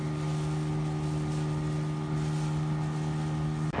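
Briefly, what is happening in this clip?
Outboard motor of an inflatable boat running at a steady speed under way, with wind and water rushing past.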